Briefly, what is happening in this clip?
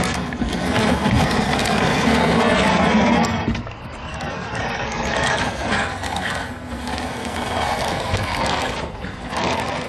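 Bruder plastic toy street sweeper pushed by hand over a plywood board, with wheels rolling, brushes turning and plastic rattling and scraping.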